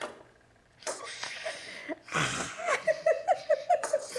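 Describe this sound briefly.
Baby's vocal outbursts: forceful, breathy 'hah' exhalations alternating with runs of short, high-pitched laughing squeals.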